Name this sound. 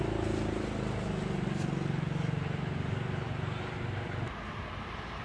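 vehicle engine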